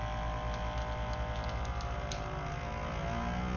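FoodSaver vacuum sealer's pump motor running steadily, a hum with a whine on top, drawing the air out of a bag of raw steak. A few light crackles come through partway, and the pitch falls slightly near the end.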